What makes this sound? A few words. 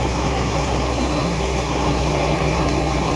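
piling rig engine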